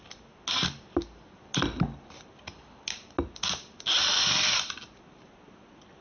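A cordless drill-driver with a long extension bit runs once, for under a second, about four seconds in, backing a screw out of a plastic Kobalt 24 V battery case. Before that come several short clicks and knocks as the bit and the plastic case are handled.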